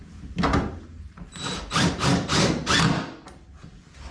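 Scraping and rubbing noises from work on a car's lower body panel: one stroke about half a second in, then a run of four louder strokes close together.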